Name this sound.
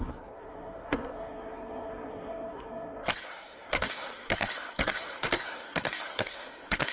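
submachine gun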